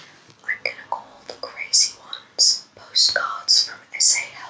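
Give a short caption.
A woman whispering in short phrases broken by brief pauses.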